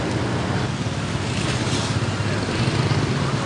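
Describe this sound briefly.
Steady road traffic noise, a continuous vehicle rumble.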